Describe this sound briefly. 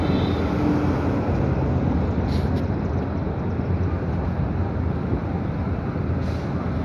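City street traffic.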